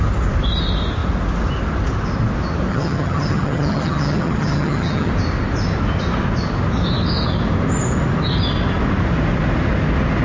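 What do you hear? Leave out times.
Birds chirping over a steady low background rumble.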